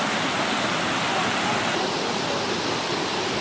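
Water pouring over a low stone weir and splashing into the stream below: a steady rushing noise.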